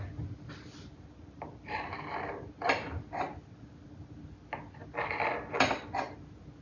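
Knife blade cutting through a sheet of crescent-roll dough, making several short, faint scrapes and taps against the surface underneath, with pauses between the cuts.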